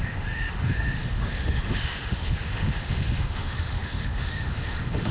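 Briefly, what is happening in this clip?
A flock of birds calling.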